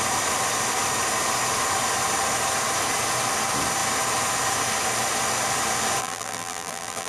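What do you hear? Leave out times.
Steady mechanical whirring hum and hiss of an 8mm film projector's motor running.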